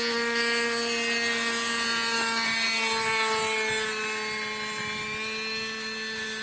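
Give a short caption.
The OS .46 two-stroke glow engine and propeller of a radio-controlled model airplane, running steadily in flight.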